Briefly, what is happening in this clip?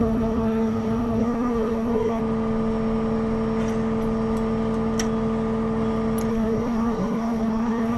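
Crane truck's engine running steadily, a constant hum, with a few sharp clicks and knocks.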